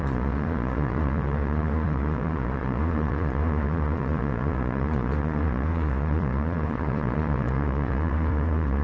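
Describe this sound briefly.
Steady cabin noise of an Airbus A319 airliner in flight, heard from a window seat over the wing: an even rush of engine and airflow noise, heaviest in the deep low end, with a faint steady hum running under it.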